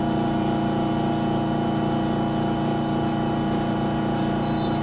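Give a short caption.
Steady hum of an electric commuter train's onboard equipment, heard inside the car as the train slows alongside the platform and stops. The hum keeps a constant pitch throughout.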